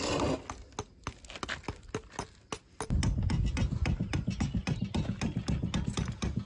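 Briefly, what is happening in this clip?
Mason's hammer striking and chipping stone to shape it, a run of sharp knocks, some single heavy blows.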